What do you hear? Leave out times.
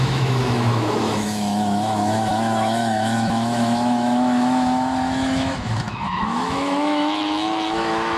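BMW E30 hillclimb car driven hard through bends. The engine revs climb and drop sharply several times as the driver lifts and changes gear, with tyres squealing as the car slides through the corners.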